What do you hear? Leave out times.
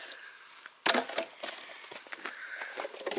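Dead logs and branches being handled for firewood: wood knocking together and cracking as pieces are picked up and dropped onto a pile. There are several sharp knocks.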